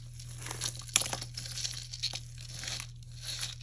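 Costume jewelry being handled on a tabletop: rustling with scattered small clicks of chains and beads, one sharper click about a second in, over a low steady hum.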